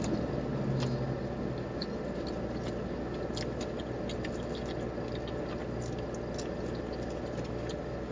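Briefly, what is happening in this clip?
A person chewing a mouthful of breakfast burrito, soft wet mouth sounds with a few sharper clicks now and then, over a steady low hum.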